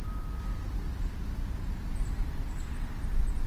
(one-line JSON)
{"title": "Berlin, Alt-Friedrichsfelde, Dreiecksee - train junction, pond ambience", "date": "2021-08-30 08:00:00", "description": "08:00 Berlin, ALt-Friedrichsfelde, Dreiecksee - train triangle, pond ambience", "latitude": "52.51", "longitude": "13.54", "altitude": "45", "timezone": "Europe/Berlin"}